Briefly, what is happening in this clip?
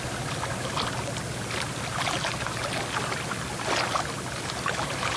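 Low, steady engine drone of a large passing ship, with water from its bow wave splashing and lapping.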